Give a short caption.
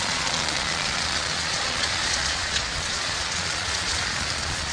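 Steady downpour of rain on pavement and cars, an even hiss with many close drops crackling through it and a low rumble underneath.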